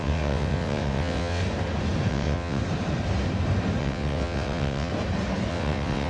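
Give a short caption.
Long train of loaded open-top coal cars rolling past, a steady rumble of wheels on track.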